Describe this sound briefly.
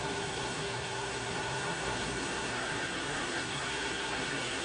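Cutter grinder running an abrasive wheel through a slot in a semi-fired alumina bisque ceramic part, a steady grinding drone with several whine tones.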